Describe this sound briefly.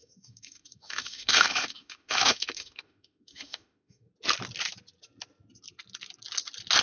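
Foil trading-card pack wrappers being torn open and crinkled, one pack after another.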